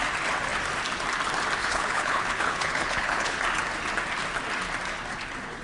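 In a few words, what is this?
applause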